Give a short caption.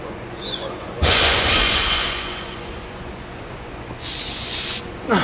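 A weightlifter setting up and unracking a loaded barbell for a high-bar squat.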